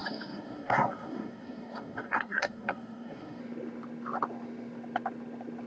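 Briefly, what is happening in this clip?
Scattered faint clicks and taps of hands handling a cardboard trading-card hobby box.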